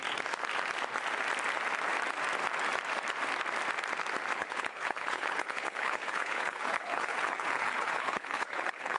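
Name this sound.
applause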